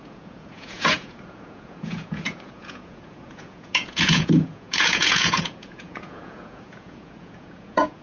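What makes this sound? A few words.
paper towel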